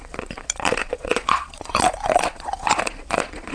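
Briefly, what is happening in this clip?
Close-miked biting and chewing of dry chalk pieces: a dense, irregular run of sharp crunches, one bite after another.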